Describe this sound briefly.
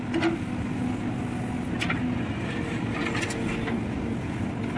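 Tata Hitachi Shinrai backhoe loader's diesel engine running steadily as it works its digging arm, with a few sharp knocks as the bucket dumps soil into the trolley and digs into the pile.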